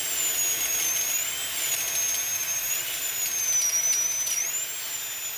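High-pitched drill whining over a hiss, its pitch wavering up and down, dipping and recovering about four and a half seconds in.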